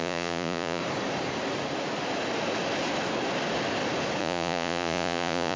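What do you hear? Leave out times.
Freight cars of a CSX manifest train, mostly loaded tank cars, rolling across a steel bridge: a steady rumble and rattle of wheels on rail.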